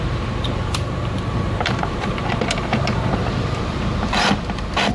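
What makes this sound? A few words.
cordless drill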